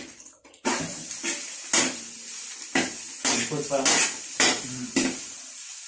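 Food sizzling in a large wok, setting in suddenly just under a second in, while a long-handled metal spatula scrapes and strikes the wok as it is stirred, about once or twice a second.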